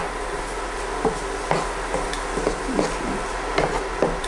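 Wooden spatula stirring diced onion and garlic in a frying pan, knocking and scraping against the pan roughly twice a second, over a light sizzle and the steady hum of an induction hob.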